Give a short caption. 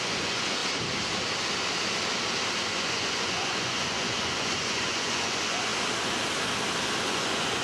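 Steady rush of a waterfall pouring over rocks, with a deep rumble underneath.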